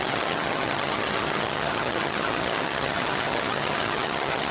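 Water cascading over a small rocky waterfall, a steady even rushing sound.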